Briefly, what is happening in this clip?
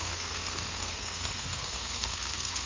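Butter and shredded hash brown patties sizzling steadily on a hot flat-top griddle.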